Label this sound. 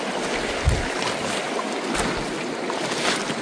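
footsteps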